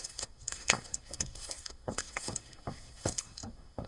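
8-inch safety wire pliers being spun: the spinner knob is pulled out several times, turning the spiral shaft and jaws to twist the safety wire, giving a run of irregular metallic clicks and rattles.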